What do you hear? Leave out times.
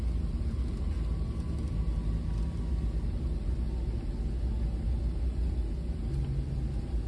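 Boeing 737 cabin noise while the airliner rolls along the taxiway after landing: a loud steady low rumble from the engines and landing gear, with a faint high engine whine slowly falling in pitch.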